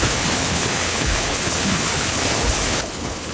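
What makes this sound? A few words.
sizzling food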